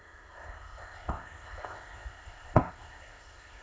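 Two sharp pops about a second and a half apart as an LCD panel is pried away from the strong double-sided adhesive tape holding it in a smartphone frame with a plastic pry tool. Such popping is normal during this step and does not mean the LCD is breaking.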